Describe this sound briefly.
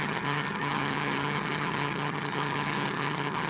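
Small engine of a trailer-mounted hot-water pressure-washer rig running steadily, with a steady hum.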